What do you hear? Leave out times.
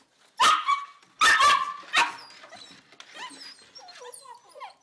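Bull terrier puppies playing.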